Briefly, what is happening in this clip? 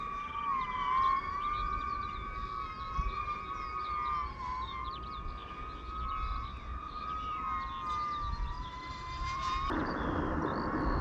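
DJI FPV drone's motors and propellers whining in flight, the pitch gliding up and down as the throttle changes.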